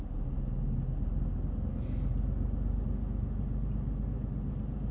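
Semi-truck's diesel engine running steadily at low speed while the truck moves slowly through a yard, heard from inside the cab; it gets a little louder about half a second in.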